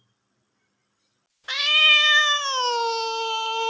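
A domestic cat's single long, drawn-out meow. It starts suddenly about halfway through, slides a little lower in pitch, then holds steady and is still going at the end.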